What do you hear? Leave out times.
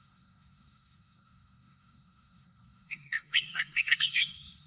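Stripe-throated bulbul singing.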